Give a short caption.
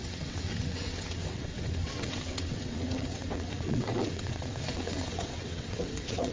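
Chicken on metal skewers sizzling over a charcoal barbecue grill, with scattered sharp crackles from the burning coals.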